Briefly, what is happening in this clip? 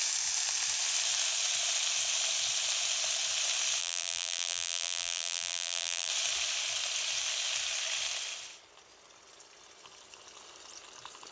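Pork belly strips sizzling in a frying pan on a portable gas stove.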